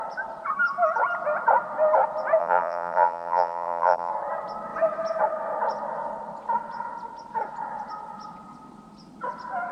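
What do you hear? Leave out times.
A pack of deer hounds baying and howling as they run a deer, several voices overlapping.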